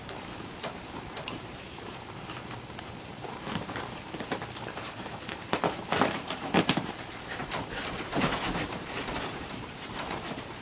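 Irregular rustling and scrabbling of paws on a quilted bedspread and pillows, with scattered short knocks, thickest around the middle.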